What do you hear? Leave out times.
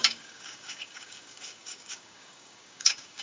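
Steel lug nuts clinking as they are set on the wheel studs and threaded by hand.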